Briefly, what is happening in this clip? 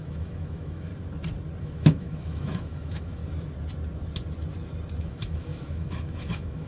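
Handling noise from masking tape being torn and pressed onto a guitar neck to clamp freshly glued binding: scattered small clicks and rustles.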